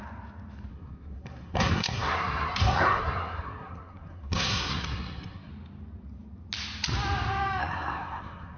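Kendo sparring: bamboo shinai strikes land with sharp smacks and thuds, about five in all, one ringing on in an echo, each flurry carried by a loud shouted kiai whose pitch falls away.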